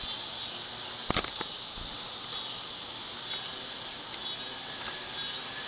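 Steady high-pitched chorus of cicadas, with one sharp click about a second in and a few fainter clicks after it.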